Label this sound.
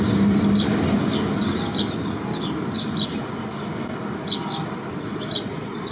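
bird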